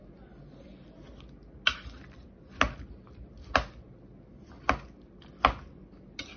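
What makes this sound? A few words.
spoon on pot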